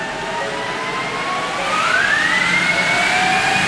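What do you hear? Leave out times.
Electric drive whine and roller noise of a 2022 Ford F-150 Lightning accelerating on a four-wheel chassis dyno, the whine rising in pitch as the speed climbs.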